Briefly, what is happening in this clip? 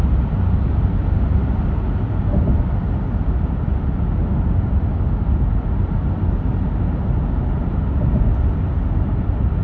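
Steady road noise of a car driving at speed through a road tunnel: an even low rumble of tyres and engine that stays level throughout.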